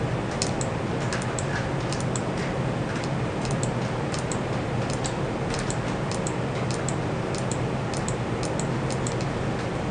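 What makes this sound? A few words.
computer mouse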